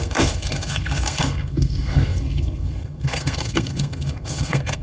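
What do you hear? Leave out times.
Rustling and crinkling of plastic banknotes and a clear plastic binder pocket as cash is tucked away, with scattered light clicks and taps.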